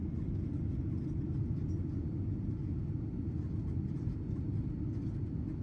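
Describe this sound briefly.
Jet airliner cabin noise: a steady, loud low rumble from the engines and airflow.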